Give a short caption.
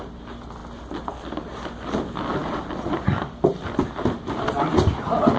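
Jiu-jitsu grappling on foam mats: gi cloth rustling and scuffing, with short knocks of hands, feet and bodies on the mat.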